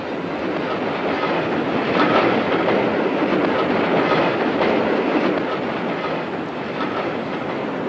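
Freight wagons rolling slowly over the track behind a shunting locomotive, wheels running on the rails with some clatter.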